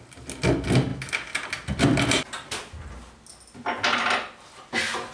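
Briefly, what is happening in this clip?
Metal bolts and nuts clinking and rattling as they are fitted by hand into a wooden bench frame, with scattered knocks on wood.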